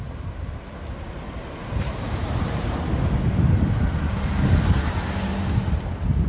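Wind buffeting the microphone: an unsteady low rumble with a rushing hiss, which gets stronger about two seconds in.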